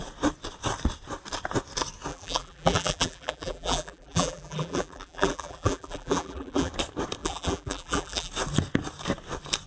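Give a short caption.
Frosty foam-textured ice being bitten and chewed: dense crunching with many quick, sharp crackles and snaps as the ice breaks up.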